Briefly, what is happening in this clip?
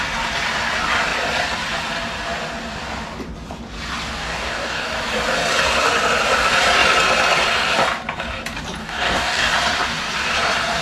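Long-handled aluminium bull float sliding over freshly placed wet concrete, smoothing the new floor.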